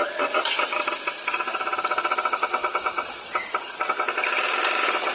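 Insects chirring: a steady high-pitched whine under a rapid pulsing trill, which swells briefly about four and a half seconds in.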